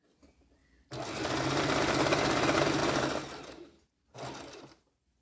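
Domestic electric sewing machine running a straight stitch as lace trim is sewn onto fabric. It starts about a second in, runs for about three seconds and dies away, then gives one short second burst.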